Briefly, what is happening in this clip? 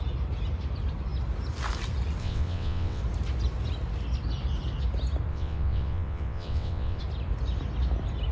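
Outdoor ambience.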